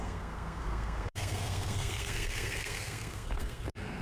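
Wind rumbling on the camera microphone over steady outdoor background noise, cut off twice by brief drops to silence, about a third of the way in and near the end.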